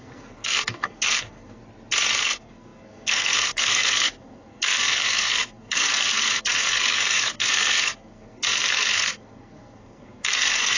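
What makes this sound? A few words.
camera shutter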